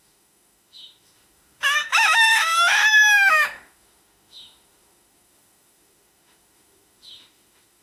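A rooster crowing once, one loud call of about two seconds starting about one and a half seconds in.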